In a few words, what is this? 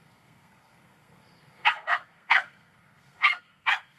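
dog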